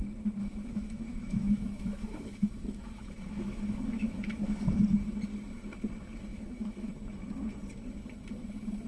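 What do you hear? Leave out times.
Muffled underwater pool sound picked up by a submerged camera: a steady low hum with dull knocks a few times, and water and bubble noise as players move and breathe out around it.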